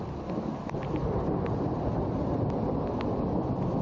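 Thunder rumbling steadily with rain falling, a few sharp ticks of drops scattered through it.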